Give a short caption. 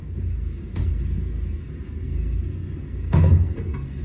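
A frying pan set down on a gas stove's grate: a few light clicks.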